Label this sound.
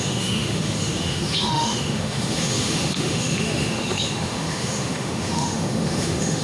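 ambience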